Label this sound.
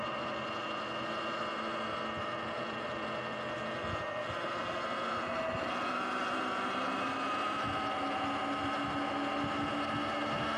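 electric motorbike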